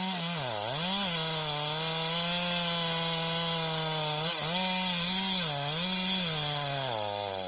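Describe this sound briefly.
Two-stroke Stihl chainsaw at full throttle sawing through the base of a thick tree trunk.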